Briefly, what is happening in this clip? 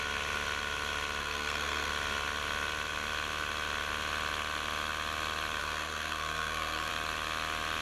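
Motors and propellers of the low-flying aircraft carrying the camera, running steadily with a pitched whine.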